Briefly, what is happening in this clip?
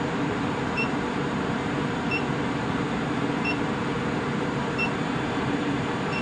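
A 25 kW induction heater running steadily with an even hum while it heats a crucible of steel rivets from cold to red heat.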